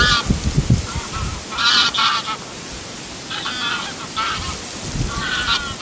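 Hand-blown goose call sounded in short honking bursts of two or three notes, about five times, to lure passing geese in. Low wind rumble on the microphone underneath.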